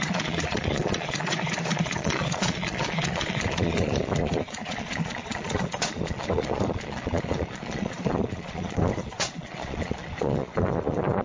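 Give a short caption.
1910 International Harvester Famous 3 hp vertical single-cylinder hit-and-miss engine running.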